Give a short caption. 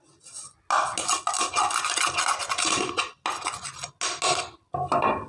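A plate scraping and knocking against another plate as ground spices are tipped and shaken off it.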